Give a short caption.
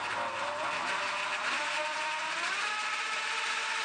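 A 2009 Zero MX electric motorcycle's motor and chain drive spinning up with no load, its rear end up on a stand.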